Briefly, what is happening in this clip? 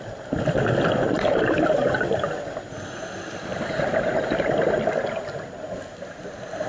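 Underwater sound of a scuba dive.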